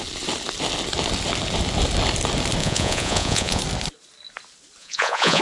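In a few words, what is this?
water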